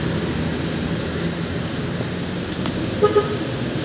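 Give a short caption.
Steady street traffic noise.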